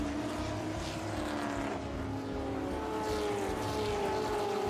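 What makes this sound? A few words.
race car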